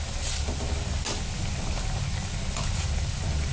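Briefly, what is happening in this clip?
Puffed-rice fritters sizzling steadily as they deep-fry in hot oil in a steel kadai, while a steel slotted spoon turns them, clicking against the pan a few times.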